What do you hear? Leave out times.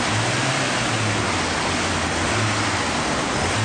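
Turbocharged Honda S2000 engine making a pull on a chassis dyno over a steady rushing hiss.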